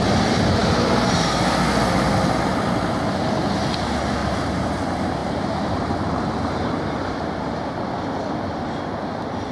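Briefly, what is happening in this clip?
Heritage trams running on street rails.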